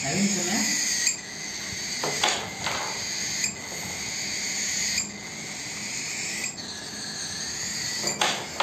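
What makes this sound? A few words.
cockatiel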